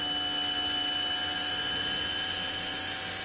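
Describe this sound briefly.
Radical SR3 race car's engine heard through the onboard camera at high revs, its pitch holding steady with slow rises and falls.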